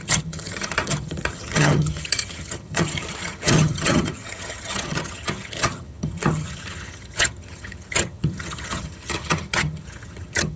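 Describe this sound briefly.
Hands pressing, folding and stretching glossy slime mixed with foam beads and glitter: irregular sticky crackles and pops, with louder bursts of squishing a few times.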